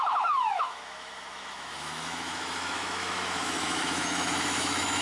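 An airport crash tender's siren giving a rising wail and then several quick yelps, cutting off about half a second in. The Amdac Carmichael Cobra 2's engine then runs under load, growing gradually louder.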